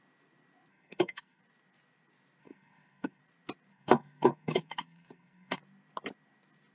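Homemade fluffy slime being kneaded and folded by hand, giving sharp clicks and pops: a few scattered at first, then a quick run of them about three and a half to six seconds in.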